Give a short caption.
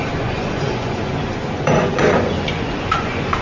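Silicone spatula stirring and scraping a thick creamy mixture in a glass mixing bowl, with a few sharp knocks of the spatula against the glass.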